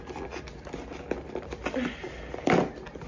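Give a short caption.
Handling of a newly unboxed phone accessory and its packaging: irregular plastic clicks and taps with some crinkling.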